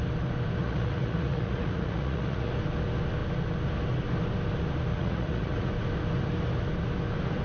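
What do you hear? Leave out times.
Fiat Panda driving at motorway speed: a steady drone of engine, tyre and wind noise, with a faint steady hum running through it.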